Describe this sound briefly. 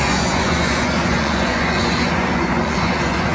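Electric animal clippers running with a steady buzzing hum while shearing angora wool from a rabbit's belly and inner leg.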